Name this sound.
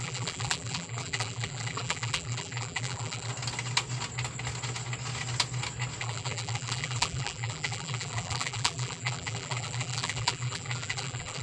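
clicking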